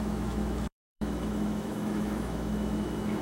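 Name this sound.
hum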